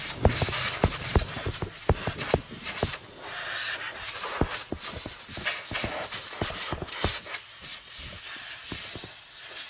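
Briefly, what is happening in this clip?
Aerosol spray can hissing as it is sprayed to wash spilled coolant off a scooter radiator.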